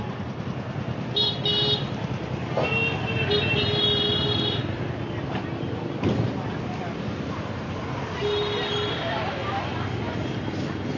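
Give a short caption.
Vehicle horns beep in traffic of motorbikes running past.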